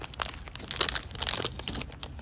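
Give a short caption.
Clear plastic bag crinkling and crackling as hands unwrap a metal bottle-stopper fitting from it.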